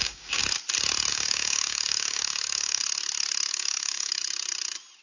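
Milwaukee Fuel cordless impact wrench hammering on a 35 mm socket: two short bursts, then a steady run of about four seconds that cuts off suddenly. It is driving the bolt of a gear puller to pull the diff pinion gear off the shaft of a Subaru 4EAT transmission.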